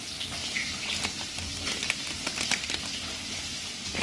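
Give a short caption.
Fish frying in hot oil: a steady sizzle with scattered crackles and pops.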